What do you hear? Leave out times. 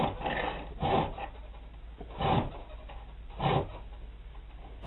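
Hand file scraping across the steel spine of a balisong knife blade, cutting rope-pattern filework.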